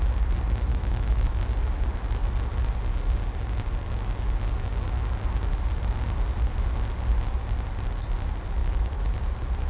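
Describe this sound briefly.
Steady low rumble of a car driving along a highway, engine, tyre and wind noise heard from inside the car.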